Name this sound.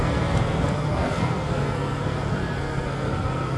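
motorcycle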